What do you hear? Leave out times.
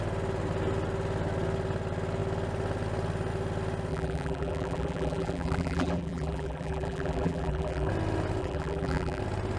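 Skid steer engine running steadily, heard close up from the operator's seat in the cab while the loader raises and tilts the grapple bucket.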